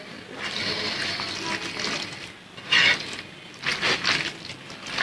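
Wet squelching of a hand kneading chunks of bone-in beef with spice paste, oil and chopped onions in a pan, in irregular strokes, the loudest about three seconds in.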